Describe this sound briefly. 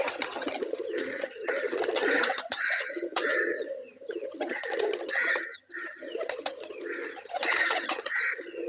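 A flock of domestic pigeons cooing almost continuously, many overlapping coos, with a few short noisy bursts now and then.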